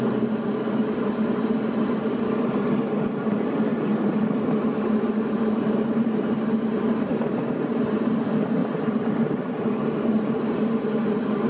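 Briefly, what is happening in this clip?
Diamond DA40 light aircraft's piston engine and propeller running with a loud, steady drone, heard inside the cockpit on final approach to landing.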